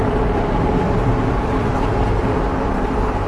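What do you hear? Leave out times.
Steady rumble of road traffic.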